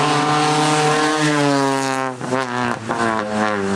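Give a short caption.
A Peugeot 206 rally car driven hard on a wet stage, its engine revs climbing and dropping again and again through gear changes and lifts.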